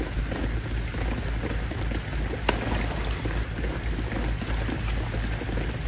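Steady patter of rain on the water surface, mixed with splashing as an otter swims and a man wades beside it. A single sharp click about two and a half seconds in.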